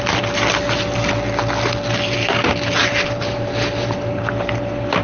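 Clear plastic shrink-wrap being torn and peeled off a DVD case, crinkling, with several sharp crackles and clicks, the loudest about two and a half seconds in.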